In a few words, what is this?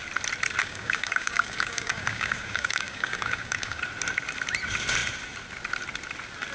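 clapping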